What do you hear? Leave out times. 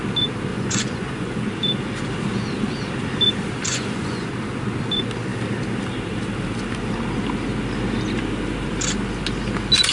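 Camera shutter clicks.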